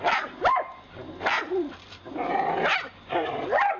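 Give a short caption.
Small terrier-type dogs barking at a squirrel on an overhead power line.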